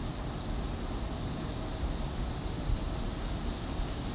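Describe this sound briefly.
Steady, unbroken high trilling of a chorus of night-singing insects.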